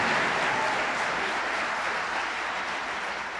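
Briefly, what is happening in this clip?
Audience applauding.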